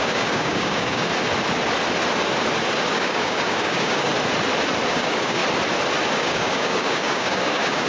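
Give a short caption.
Tvinde waterfall's water crashing down a tall stepped rock face, a loud, steady rush of falling water with no let-up.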